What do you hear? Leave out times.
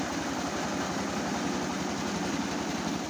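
Homemade rice milling machine running steadily, its small engine driving the mill as milled rice pours from the chute into a metal bucket.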